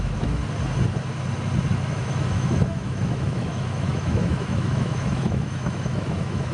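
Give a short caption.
Steady low drone of a riverboat's diesel engine under way, over a rush of water along the hull.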